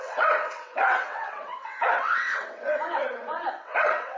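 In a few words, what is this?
dog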